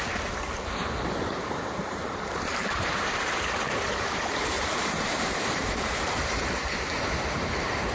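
Small waves washing up onto a sandy beach, growing louder about two and a half seconds in.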